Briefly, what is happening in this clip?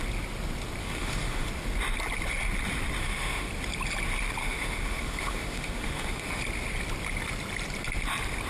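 Kayak being paddled on calm water: faint paddle strokes, with water dripping and trickling off the blades in recurring patches, and a few short sharp ticks or splashes.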